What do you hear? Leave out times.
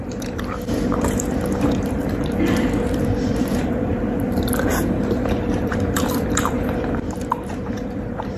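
Close-up eating sounds: biting and chewing crispy fried chicken in gulai curry sauce, with scattered sharp crunches and clicks, under a faint steady hum.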